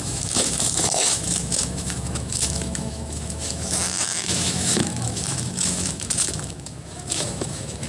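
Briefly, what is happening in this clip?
Thick paper wrapping of a large triangular firecracker being torn open and crumpled by hand: irregular rustling and crackling.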